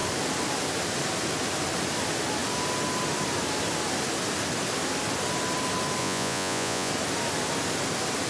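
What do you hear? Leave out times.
Small waterfall pouring into a rocky river pool: a loud, steady rush of falling water.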